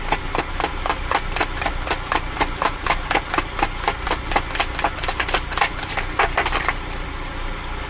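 A deck of tarot cards being shuffled by hand: a quick, irregular run of crisp card clicks and slaps, several a second, stopping about seven seconds in.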